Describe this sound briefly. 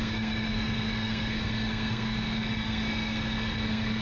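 Steady low motor hum under the even hiss of a glassworking bench torch.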